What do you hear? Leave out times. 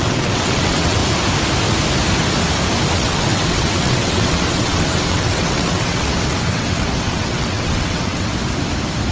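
Mountain waterfall rushing through a boulder channel.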